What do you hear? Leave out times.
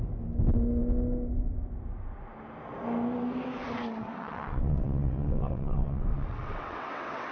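2009 Corvette ZR1's supercharged 6.2-litre V8 accelerating hard through the gears. The engine note climbs and drops back at each shift, with surges of rushing noise, and the valved exhaust opens above 3,000 rpm.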